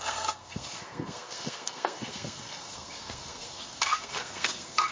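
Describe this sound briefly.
Bricklayer's trowel scraping and pressing wet mortar into the joint above a course of bricks, with sharp scrapes and taps of the steel against brick in several clusters.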